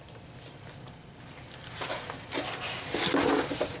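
A paperback book being handled, its pages rustling and flipping in a few short strokes that start about one and a half seconds in, the loudest a little past the middle.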